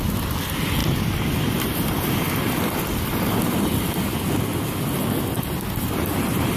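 SEBA Luminous 110 mm inline skate wheels rolling fast over pavement: a steady low rumble, with wind buffeting the microphone.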